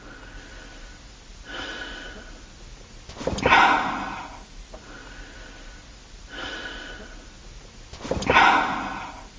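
A person breathing slowly and heavily close to the microphone: two loud sighing breaths about five seconds apart, each preceded by a fainter breath.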